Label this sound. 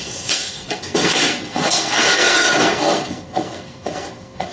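circular saw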